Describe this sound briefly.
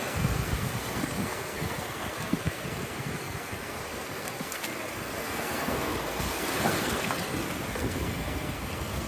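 Small waves washing in over shallow water at the shore, rising and falling in slow swells, with wind rumbling on the microphone.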